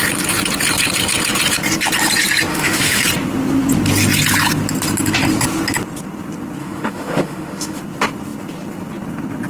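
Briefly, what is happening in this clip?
Tiny metal whisk beating a mixture in a miniature stainless-steel bowl.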